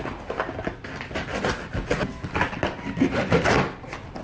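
A knife cutting open a cardboard shipping box, the blade scratching and tearing through the cardboard in irregular strokes, with a sharp knock at the start and another near the end.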